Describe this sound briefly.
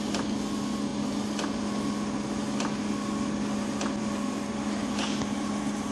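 UV flatbed printer running while it prints the colour ink layer.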